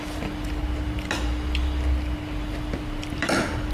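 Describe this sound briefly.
Eating at a table: quiet chewing, with three sharp clicks of utensils against dishes.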